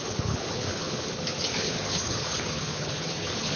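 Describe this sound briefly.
Beef keema sizzling as it fries in a large karahi, stirred and scraped now and then with a perforated steel spatula. This is the bhuna stage, where the mince is fried down in its oil.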